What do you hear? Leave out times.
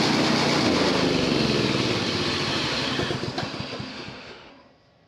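Chaff cutter driven by a small single-cylinder petrol engine running at speed.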